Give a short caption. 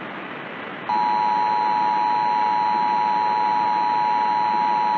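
Emergency Broadcast System two-tone attention signal.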